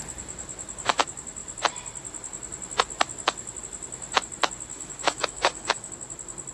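About a dozen sharp, irregular clicks or taps, some in quick pairs, over a faint steady high-pitched whine.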